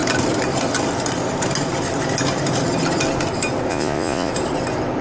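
Wire balloon whisk beating a thin milk, sugar and ghee mixture in a glass bowl: a steady swish of liquid with quick, irregular clicks of the wires against the glass. The clicking dies away shortly before the end.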